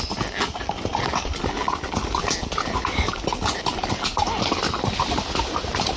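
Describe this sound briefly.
Hooves of several ridden horses clip-clopping, an irregular run of overlapping clicks.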